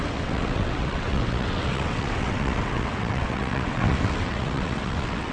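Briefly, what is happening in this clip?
Ocean surf breaking and foaming against the base of a rocky sea cliff.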